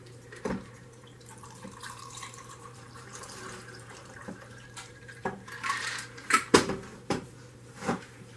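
A shaken cocktail poured from a metal cocktail shaker into a glass, a faint steady trickle, followed about five seconds in by a handful of sharp clinks and knocks as the shaker and glass are handled, the loudest about six seconds in.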